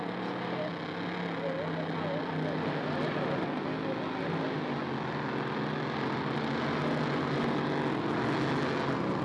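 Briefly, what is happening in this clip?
Several Grand Prix class inboard racing hydroplanes running at racing speed together, their engines overlapping in wavering pitches.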